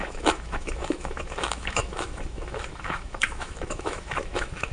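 Close-miked chewing of Korean side dishes and rice: irregular crisp crunches and bites in quick succession.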